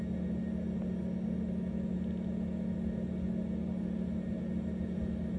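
Cabin noise inside an Embraer ERJ-145 regional jet as it taxis: a steady hum over a low rumble from its rear-mounted Rolls-Royce AE 3007 turbofans at taxi power.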